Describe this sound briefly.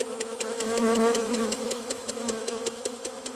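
Honeybees buzzing in a steady hum.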